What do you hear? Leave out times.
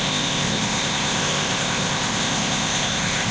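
Blast furnace taphole drilling machine running steadily with a low mechanical hum.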